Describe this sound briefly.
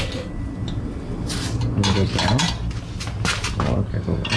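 Metal hand tools and engine hardware clinking and clanking irregularly: short, light metallic knocks.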